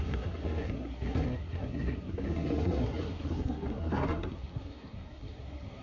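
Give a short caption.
Bin lorry's diesel engine running with a steady rumble.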